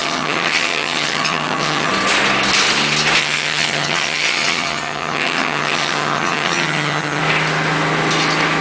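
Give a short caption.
Interior of a 1985 Flyer D901A city bus under way: its Detroit Diesel 6V71N two-stroke V6 diesel runs steadily, its note stepping up and down in pitch several times, with scattered rattles and knocks from the body and fittings.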